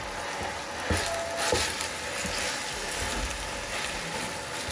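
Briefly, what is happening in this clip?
Beef mince sizzling as it fries in olive oil in a stainless steel pot.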